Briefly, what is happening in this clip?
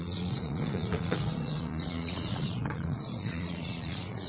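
Many caged small songbirds chirping at once, a dense chatter of short, overlapping, falling chirps that never lets up, over a steady low hum.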